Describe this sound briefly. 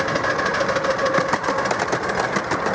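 A ride-on miniature railway train running, with the wheels clicking and clattering over the track, heard from a passenger carriage.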